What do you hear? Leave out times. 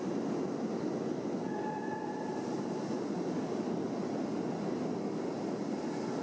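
R68 subway train running through the station: a steady, loud rumble of wheels and running gear on the rails.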